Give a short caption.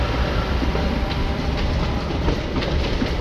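Inca Rail diesel passenger train passing close by: a low engine rumble swells and eases as the cars go past, with wheels clicking over the rail joints.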